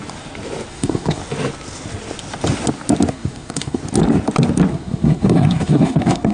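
Hand tool cutting and picking at the rubber lining around the exhaust opening in a snowmobile belly pan, trimming it for clearance: an irregular run of clicks, scrapes and crackles, busier and louder in the second half.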